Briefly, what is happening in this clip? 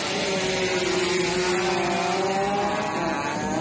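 Drag-race motorcycles at full throttle, accelerating away. Each engine note climbs in pitch and drops back at every gear change, about four shifts in all.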